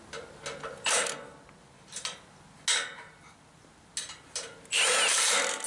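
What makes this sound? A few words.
impact wrench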